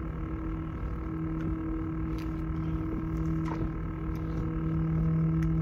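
Steady low hum of a distant motor, with a few faint, short high chirps over it.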